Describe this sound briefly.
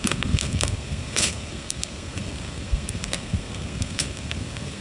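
Small wood campfire crackling with sharp pops.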